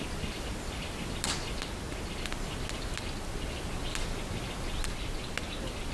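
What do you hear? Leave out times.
Campfire crackling.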